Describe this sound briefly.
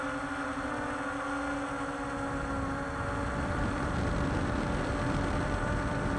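Walkera Scout X4 quadcopter's four electric motors and propellers whining steadily in flight, heard from its own onboard camera, the pitch shifting slightly as it manoeuvres.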